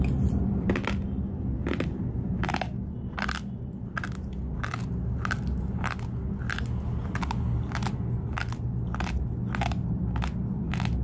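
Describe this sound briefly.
Close-up crunching of raw long-grain basmati rice being chewed.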